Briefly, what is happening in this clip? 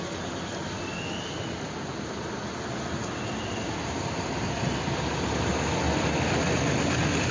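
Roar of a large fire burning through trees.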